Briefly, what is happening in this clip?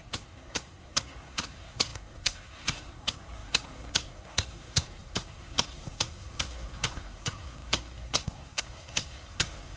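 A wooden stick used as a pestle pounding into a hand-held coconut-shell bowl.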